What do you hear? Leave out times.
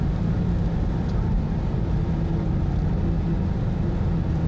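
Steady in-cabin noise of a car driving on a rain-wet motorway: a low engine and road hum with tyre noise from the wet surface.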